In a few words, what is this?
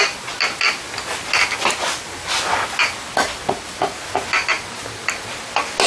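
hammer tapping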